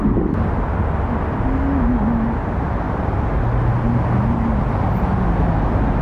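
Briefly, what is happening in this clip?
Motorcycle riding, heard through a helmet-mounted action camera: steady wind and road noise with an engine hum whose pitch shifts up and down a few times.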